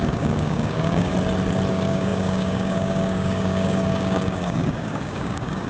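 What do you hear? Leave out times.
Small motor boat's engine running at low revs.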